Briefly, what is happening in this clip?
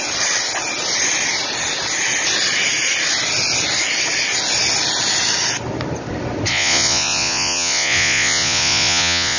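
Aerosol can of spray adhesive hissing in long, steady sprays.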